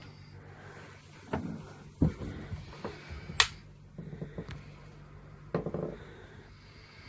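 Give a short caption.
A quiet room with a few faint scattered clicks and knocks.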